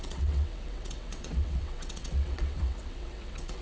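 Typing on a computer keyboard: scattered key clicks, with a few dull low thumps among them.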